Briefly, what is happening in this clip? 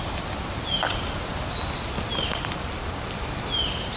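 A bird calling.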